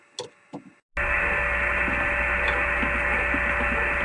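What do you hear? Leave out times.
A few faint clicks of a screwdriver working dash-bezel screws.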